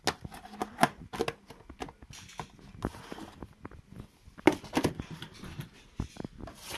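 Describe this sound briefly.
Scattered clicks, knocks and rustles of a clear plastic food container being handled, and a refrigerator door being opened.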